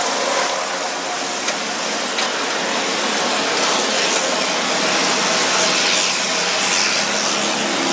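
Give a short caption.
Twin Honeywell turboprop engines of a Dornier 228-212 NG commuter plane running steadily as the aircraft taxis, a dense engine and propeller noise with several steady tones through it.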